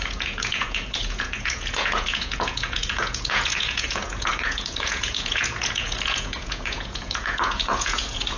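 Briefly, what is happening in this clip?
Marinated chicken pieces deep-frying in hot oil in a kadai, a dense, continuous sizzle and crackle of many small pops as the pieces are lowered in one at a time.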